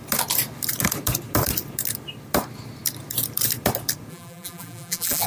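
Typing on a computer keyboard: irregular key clicks, a pause of about a second near the end, then a quick run of keystrokes.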